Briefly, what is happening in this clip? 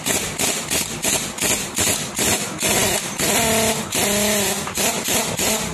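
Pneumatic impact wrench hammering on the nut of a brush cutter's blade head, in rapid short bursts that run into longer stretches later on. It is trying to undo a nut that was locked tight with an impact gun and will not come off.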